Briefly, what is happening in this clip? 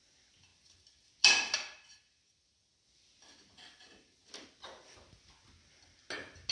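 Ceramic wall tiles clinking and knocking against one another as they are taken from a stack and set onto the wall. The sharp clinks come irregularly.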